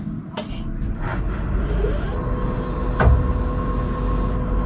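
Navien NPE-240A tankless water heater starting its built-in recirculation pump on a remote trigger. A few sharp clicks, then a steady low hum, with a steady tone added about two seconds in.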